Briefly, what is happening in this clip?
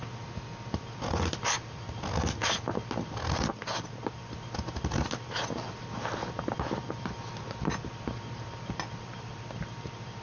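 Kitchen knife slicing slowly through raw carrot onto a thin plastic cutting sheet: about a dozen crisp cuts and blade taps, unevenly spaced with pauses between them.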